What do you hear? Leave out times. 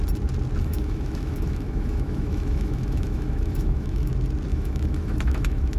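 Car cabin noise while driving in heavy rain: a steady low rumble of the car and its tyres on the wet road, with scattered light ticks of rain striking the windshield and roof.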